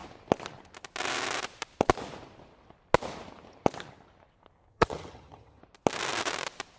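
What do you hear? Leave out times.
Multi-shot aerial firework cake firing.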